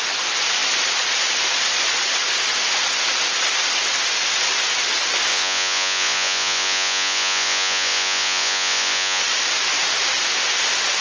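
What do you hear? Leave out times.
Small waterfall pouring into a rocky brook pool: a loud, steady rush and hiss of falling water.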